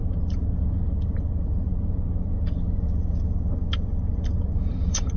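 Car engine idling, heard from inside the cabin as a steady low hum, with a few faint clicks.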